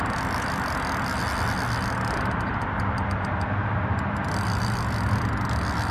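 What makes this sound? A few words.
motor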